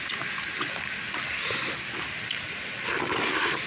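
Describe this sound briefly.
Eating rice by hand: small wet clicks and squishes as rice is mixed with liquid poured from a bamboo tube.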